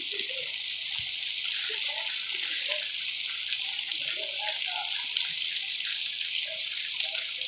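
Heavy rain falling steadily, a continuous hiss, with a few sharp taps.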